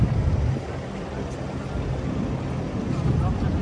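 City street traffic noise, with a low vehicle engine hum that is strongest in the first second and then eases.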